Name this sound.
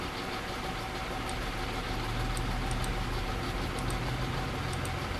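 engine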